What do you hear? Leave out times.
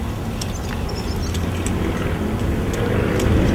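Chickens pecking and tearing at wild greens: scattered sharp clicks and snips over a low steady rumble.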